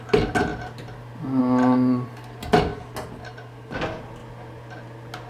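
Scattered clicks and clinks of plastic shower fittings and a metal shower hose being handled and fitted onto the shower arm, over a steady low hum. About one and a half seconds in there is a short hummed 'hmm'.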